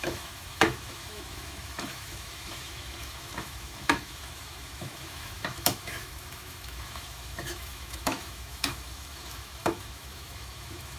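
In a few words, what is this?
frying shrimp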